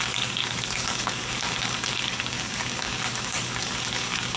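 Chopped cabbage sizzling in melted butter in a stainless steel frying pan just after it has been added, with a steady hiss and scattered crackles and pops.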